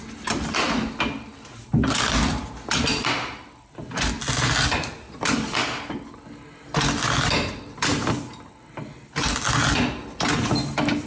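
W.F. & John Barnes foot-powered mortiser chopping a mortise into a wooden board: a series of uneven knocking, crunching chisel strokes about once a second as the treadle drives the chisel down, stopping a little before the end.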